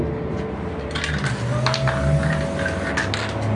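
Spray paint can hissing in short bursts, with metallic clicks and clinks.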